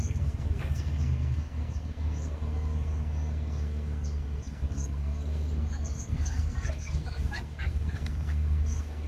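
A steady low motor hum, with many short, high chirps of small birds over it, thicker in the second half.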